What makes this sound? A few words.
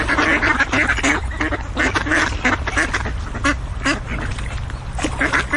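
duck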